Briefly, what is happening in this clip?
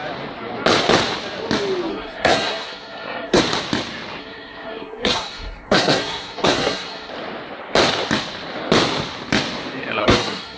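Fireworks display.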